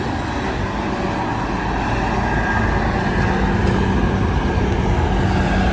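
Steady hum of distant road traffic, growing a little louder partway through.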